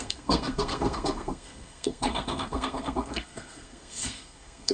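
A coin scratching the latex coating off a lottery scratchcard: two spells of quick rubbing strokes about a second each, a pause, then the scratching starts again near the end.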